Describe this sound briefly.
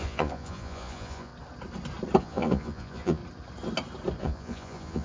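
Irregular metallic clunks, clicks and knocks of hand work in a car's engine bay, as tools and the water pump are worked loose, with a few louder knocks scattered through.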